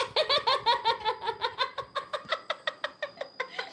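A woman laughing heartily: a long run of quick, high "ha" pulses, about six a second, tapering off toward the end.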